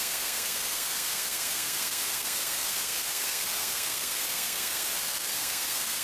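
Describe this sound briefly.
Loud, steady FM radio static from an AirSpy Mini software-defined receiver tuned to the ISS downlink on 145.800 MHz, with no voice on the channel between the contact's speech transmissions.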